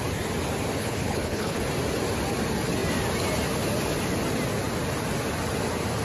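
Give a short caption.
Steady rushing of the Niagara River's white-water rapids close by.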